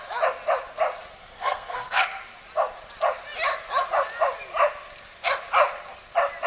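A quick, irregular series of short, sharp animal calls, about three a second, with a brief pause a little past the middle.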